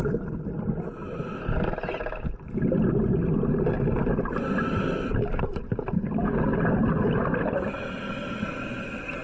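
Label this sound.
scuba regulator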